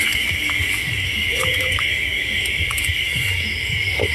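Steady high-pitched chorus of night insects, with footsteps and light rustling in dry bamboo leaves; near the end a short low-pitched call sounds twice.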